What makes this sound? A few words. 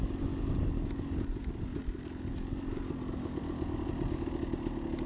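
dirt bike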